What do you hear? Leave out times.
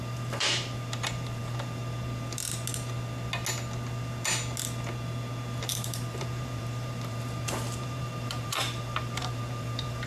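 Ratchet and socket tightening exhaust bracket bolts.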